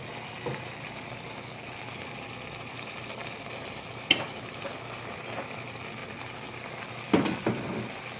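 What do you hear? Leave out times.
Tomato sauce simmering and reducing in a cast-iron skillet, with a steady sizzle and bubbling.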